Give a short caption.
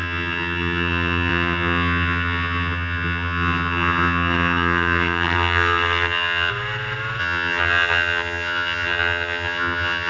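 Racing superbike engine heard from an onboard camera at race pace, its revs climbing and dropping several times through the laps' corners and straights, with a steady low rush underneath.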